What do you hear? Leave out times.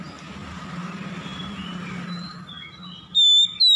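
Oriental magpie-robin (kacer) singing.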